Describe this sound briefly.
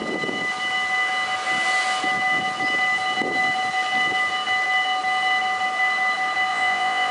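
Dutch automatic level-crossing warning bells ringing steadily while the barriers are down, a continuous ring at several fixed pitches.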